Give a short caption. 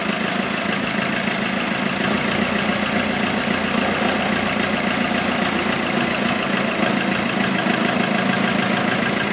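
Loader tractor's engine idling steadily.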